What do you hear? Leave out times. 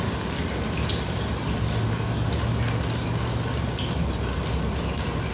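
Rainwater dripping into a basement: many small, irregular drops over a steady low rumble.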